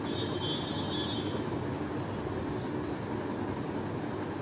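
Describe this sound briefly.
Steady low rumbling background noise.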